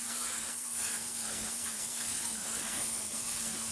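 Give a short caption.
Angle grinder with a cut-off wheel cutting through the spikes of a metal chainsaw bumper spike, a steady motor whine under the grinding hiss.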